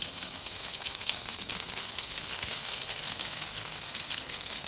Water spray gun 1
Water gun garden hose
field-recording, garden, hose, spray, water